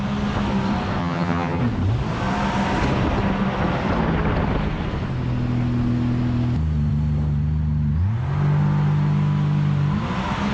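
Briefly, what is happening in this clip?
Outboard motor running at speed, pushing a fishing boat upriver, over rushing water and wind. The engine's pitch drops and climbs several times.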